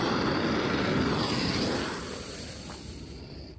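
Firecracker fuse burning with a loud, steady, crackling hiss that fades away over the last two seconds as it burns down.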